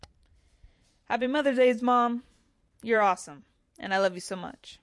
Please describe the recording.
Speech > Solo speech
A fast and energetic Mother's Day voice clip, ideal for short videos, story posts, or anywhere you need a quick burst of love. Script: "Happy Mother’s Day, Mom! You’re awesome and I love you so much!"